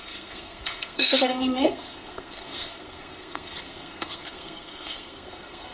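A metal spoon clicks and clinks against a steel mixing bowl about half a second in, with a brief voice sound right after it; the rest is faint scattered ticks and scrapes.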